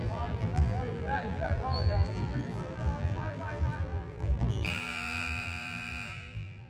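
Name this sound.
scoreboard buzzer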